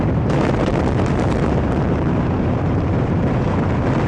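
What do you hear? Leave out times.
Building implosion.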